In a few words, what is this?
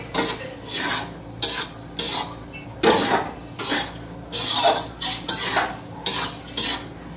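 wok stirring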